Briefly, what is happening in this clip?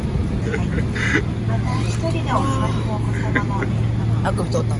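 Steady low rumble of a jet airliner's cabin while the plane moves on the ground.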